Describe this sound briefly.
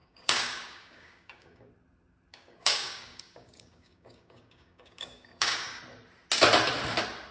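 Metal bracket parts being handled and set down with several sharp clanks.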